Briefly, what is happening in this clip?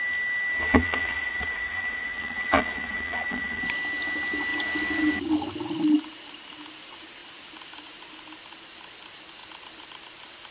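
Underwater sound picked up by an action camera in its waterproof housing.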